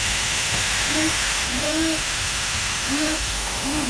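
Garden hose spray nozzle spraying water onto potted plants: a steady hiss.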